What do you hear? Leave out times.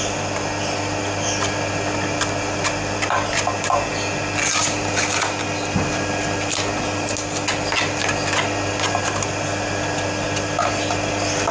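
A brush and small scraper working thick solid grease into the metal gear housing of a spice-mixing machine.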